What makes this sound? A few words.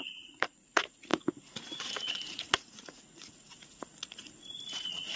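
leaf litter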